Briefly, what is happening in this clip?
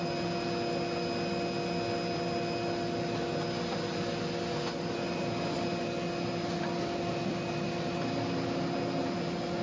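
Bourg BB3002 perfect binding line with CMT330 trimmer running in automatic mode: a steady drone of motors and blowers with constant hum tones.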